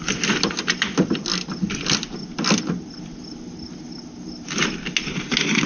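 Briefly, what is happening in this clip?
Irregular small metallic clicks and clinks as wire ring terminals and battery terminal hardware are handled and fastened by hand at a truck battery, hooking up the negative ground feed.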